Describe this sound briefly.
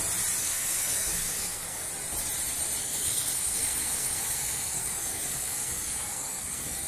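Steam hissing loudly from Southern Railway West Country class Pacific 34027 Taw Valley and its train as it moves slowly along the platform, over a low rumble.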